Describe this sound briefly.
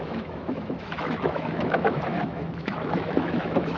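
Paddled boat on open water: splashing and rushing water with irregular sharp splashes, and wind buffeting the microphone.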